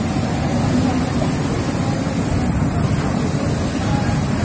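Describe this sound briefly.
Steady low rushing drone of garment-pressing machinery: steam ironing tables with their blowers running on a factory floor.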